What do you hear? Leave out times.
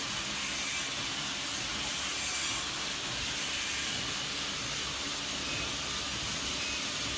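Snack packing machinery running on a factory floor.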